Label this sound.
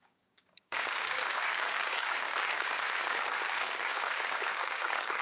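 audience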